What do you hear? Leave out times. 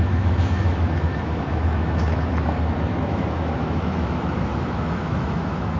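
Steady street traffic noise.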